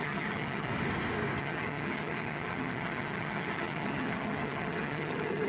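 Car driving slowly, heard from inside the cabin: a steady hum of engine and tyre noise, with a couple of faint clicks.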